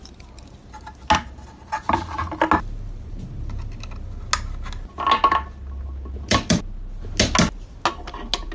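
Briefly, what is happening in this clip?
Scattered sharp clicks and clinks of metal parts being handled and fitted on a Vespa 150 VBB engine's carburettor, air filter and carburettor-box cover.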